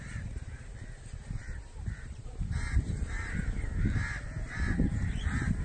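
Birds calling from the trees in many short, repeated calls, sparse at first and coming thick and fast from about halfway in, over a low rumble.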